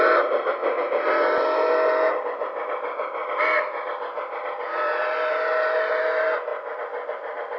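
Sound-equipped HO-scale model steam locomotive, Nickel Plate Road Berkshire 757, blowing its whistle in the grade-crossing pattern: long, long, short, long. Under the whistle runs the model's steady running noise.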